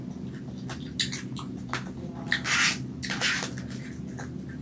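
A person chewing a mouthful of rice with soft, wet mouth sounds and a few short smacks, over a faint steady low hum.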